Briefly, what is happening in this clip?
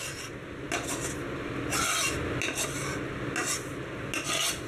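Metal spatula scraping thick, sticky mohanthal batter out of a steel kadhai onto a steel plate, metal on metal, in repeated short scrapes and clinks at uneven intervals.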